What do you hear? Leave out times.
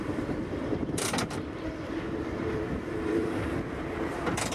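Vintage 1904 ASEA-built SSB A2 tram running along street rails: a steady hum and wheel-on-rail rumble, with three sharp clicks spread through it.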